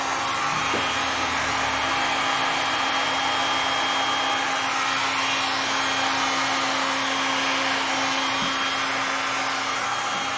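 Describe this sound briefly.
Electric heat gun running steadily, blowing hot air over a wet epoxy resin pour, with a faint steady motor hum under the rush of air.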